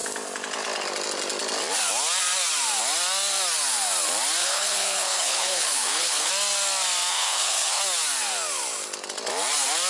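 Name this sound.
chainsaw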